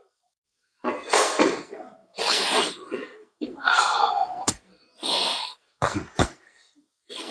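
Boxers' forceful huffing breaths in noisy bursts about a second long, then a few sharp smacks of gloved punches landing near the end.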